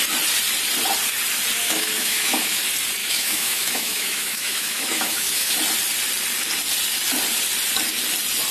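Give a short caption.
Macaroni and tomato-onion masala sizzling steadily in a metal pan while being stirred with a metal ladle, with faint scrapes and knocks of the ladle against the pan now and then.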